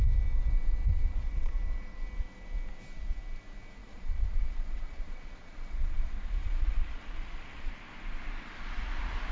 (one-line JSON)
{"title": "Bercylaan, Amsterdam, Nederland - Wasted Sound Construction Site", "date": "2019-10-30 11:43:00", "description": "Wasted Space\n‘‘The space platform offers a lot of waste. Maybe only consists of waste and objects (no waste). This could also be seen as Empty space and filled space. Unused space and used space. ........ Because all space has a potential use. All space can become the place or the space for a particular activity. This activity often is marked by the architecture.’’", "latitude": "52.39", "longitude": "4.90", "altitude": "3", "timezone": "Europe/Amsterdam"}